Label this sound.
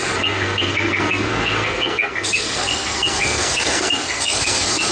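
bird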